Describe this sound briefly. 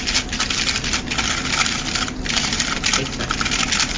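3x3 speedcube being turned at speed.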